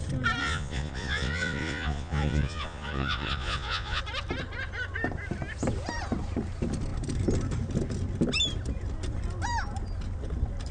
Fisksätra marina - Le oiseaux du ponton
Stockholms län, Svealand, Sverige, 5 May, ~17:00